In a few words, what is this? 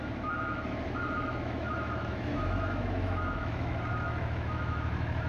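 reversing beeper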